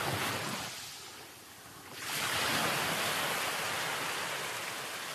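Rough sea waves breaking and washing over boulders at the foot of a concrete sea wall. A lull comes about a second in, then a fresh surge of surf about two seconds in that slowly fades.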